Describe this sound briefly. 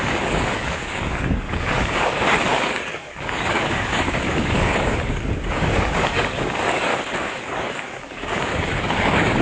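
Wind buffeting a skier's camera microphone, mixed with skis scraping over firm, chopped snow through a series of turns.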